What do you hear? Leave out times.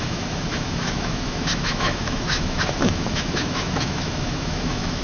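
Felt-tip marker drawing on paper.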